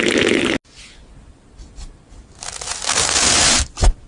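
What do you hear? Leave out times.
Milky tea bubbling in a saucepan over a gas flame, a low steady hiss with a few clicks.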